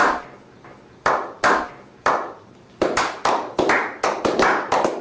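Hand claps with a ringing tail after each one: four spaced claps, then quicker claps at about three a second from a little past halfway.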